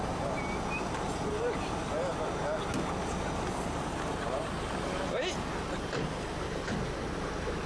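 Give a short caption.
Steady outdoor background at a car meet.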